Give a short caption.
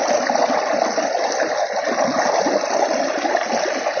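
Mountain water cascading over stones, a steady rush of flowing and splashing water.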